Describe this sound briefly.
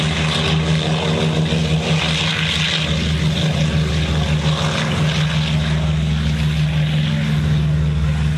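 Twin piston engines and propellers of a vintage warbird running steadily as the plane rolls along the runway: a loud, even low drone with propeller rush.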